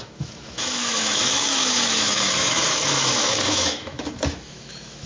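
Nutri Ninja single-serve blender pureeing a tomato, ginger and sesame-seed dressing. It starts with a whir about half a second in, its motor pitch slowly dropping, and shuts off sharply about three and a half seconds in. There are clicks of the cup being twisted onto the blade lid before it starts and a knock as the cup is lifted off afterwards.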